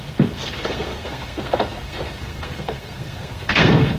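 Soft footsteps and small knocks of a man walking out of a room, with a click about half a second in. About three and a half seconds in there is a louder, noisy sound lasting about half a second.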